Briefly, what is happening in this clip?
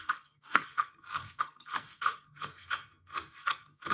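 Kitchen knife slicing through a garlic clove on a plastic cutting board.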